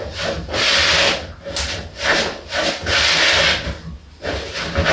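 Spatula stirring wet soda-bread dough in a plastic mixing bowl: faint, soft swishing scrapes, three of them, each under a second long.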